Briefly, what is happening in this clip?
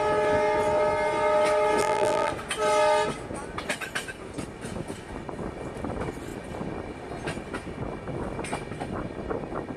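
Train horn sounding a long blast of several steady tones together.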